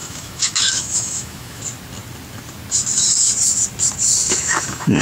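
Cardboard CD sleeve being handled: a short click about half a second in, then scraping and rustling as a CD is slid out of its snug cardboard pocket, with a louder bump of handling near the end.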